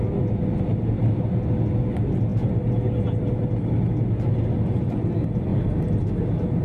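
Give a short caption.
Steady roar inside the cabin of an Airbus A320-family jet airliner in cruise flight: engine and airflow noise, with a steady hum running through it.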